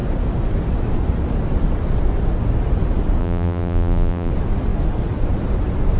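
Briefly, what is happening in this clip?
Steady rainstorm ambience: an even hiss of rain over a continuous low rumble, with no separate drops or thunderclaps standing out.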